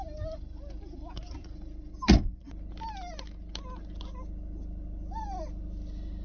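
A dog whining in a car cabin, a string of short falling whimpers over the steady hum of the idling car. One sharp knock about two seconds in.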